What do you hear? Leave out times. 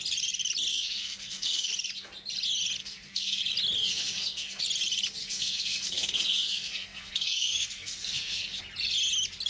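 Baby lovebirds calling: a fast, almost unbroken stream of high-pitched chirps.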